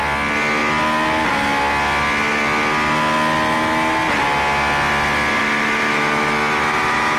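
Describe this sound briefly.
A GP2 car's Mecachrome V8 engine, heard from onboard. It holds high revs.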